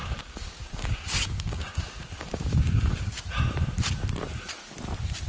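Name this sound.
footsteps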